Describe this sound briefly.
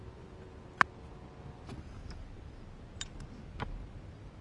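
Metal clutch parts clinking and knocking as a motorcycle clutch basket, hub and holding tool are handled and fitted.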